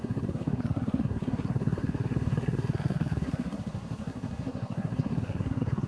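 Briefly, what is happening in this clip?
Motorcycle engine running while riding a rough dirt track.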